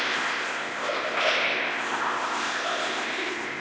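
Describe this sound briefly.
Ice hockey play: skate blades scraping and carving the ice.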